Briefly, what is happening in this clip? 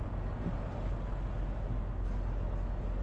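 Parked semi-trucks' diesel engines idling: a steady low drone with a few faint clicks over it.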